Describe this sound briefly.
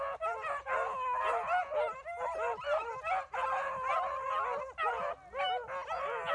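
A pack of beagles baying together, many voices overlapping without a break: the hounds in full cry on a rabbit's trail.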